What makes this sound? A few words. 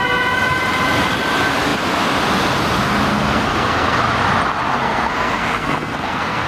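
ambulance siren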